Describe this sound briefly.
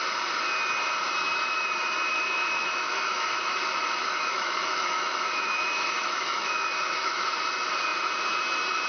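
Electric heat gun running steadily: a constant fan-and-air rush with a thin high whine on top.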